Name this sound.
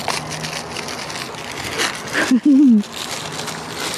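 squeaky toy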